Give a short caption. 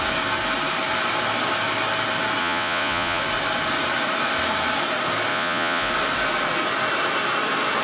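RevAir reverse-air hair dryer running steadily. Its base unit pulls air through the hose and wand, drawing a section of hair inside to stretch and dry it. The sound is a constant rush of air with a steady motor whine over it.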